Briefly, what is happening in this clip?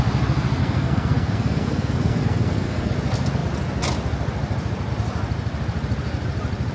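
Street traffic.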